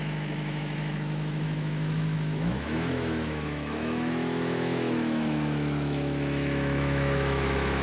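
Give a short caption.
A 1987 Honda 8 hp four-stroke outboard motor running steadily out of the water.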